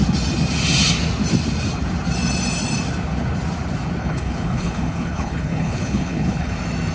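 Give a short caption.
Freight train rolling past.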